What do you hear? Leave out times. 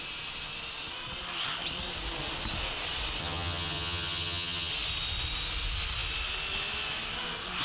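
Small toy quadcopter's electric motors and plastic propellers whirring in flight, the pitch rising and falling as the throttle changes.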